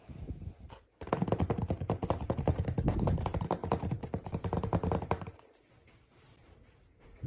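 Fingertips tapping rapidly on the lid of a corrugated cardboard mailer box for about four seconds, then one soft thump near the end.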